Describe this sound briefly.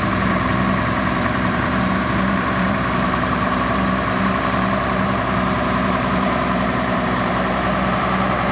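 Schlüter Super 1500 TVL tractor's diesel engine running steadily under load while pulling a plough through the ground.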